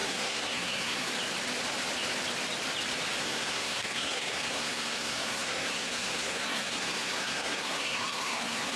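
Steady hiss of running water, with faint bird chirps scattered through.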